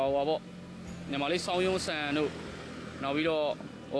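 Speech in three short phrases, with a faint steady low hum behind it.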